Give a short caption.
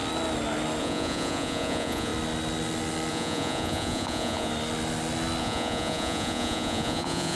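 Small electric motor and propeller of a foam RC plane whining, its pitch rising and falling again and again as the throttle is worked.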